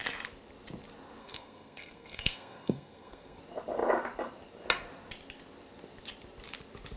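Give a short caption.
Hand-held metal garlic press crushing garlic cloves: a series of irregular clicks and clacks from the press.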